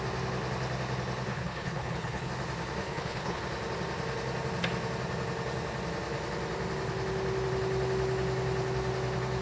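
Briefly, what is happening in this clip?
Heavy diesel engine idling steadily with a constant hum.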